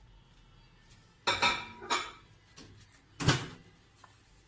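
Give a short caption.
Metal knife clinking and clattering against a ceramic plate as pork ribs are shifted on it: a few sharp knocks.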